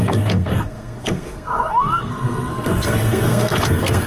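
A VCR's tape mechanism starting to play a tape, as a stock effect. There are a few sharp clicks and clunks and a motor whirring over a low hum, with a brief rising whine about halfway through.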